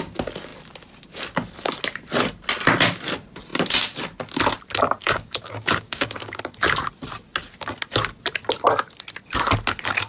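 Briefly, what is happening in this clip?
Hands kneading and pressing slime, crackling and popping as air pockets burst under the fingers. Dense crackling for roughly the first two-thirds.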